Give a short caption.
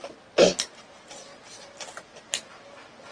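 Mouth sounds of a person eating rice and boiled egg by hand: short, sharp smacks and chews at irregular intervals, about seven in all.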